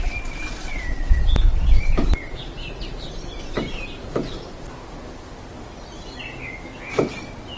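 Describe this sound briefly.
Birds chirping and singing, with a few sharp knocks of a knife on a wooden chopping board as a green bell pepper is sliced.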